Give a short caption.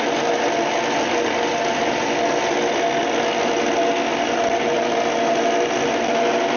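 A 4x36 belt sander running with a steady hum while an epoxy resin knife handle is ground against the belt at a small contact wheel to shape finger contours.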